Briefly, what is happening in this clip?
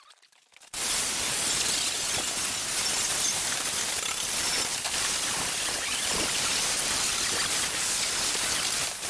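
Angle grinder with a wire wheel attachment brushing the welded steel clean for paint.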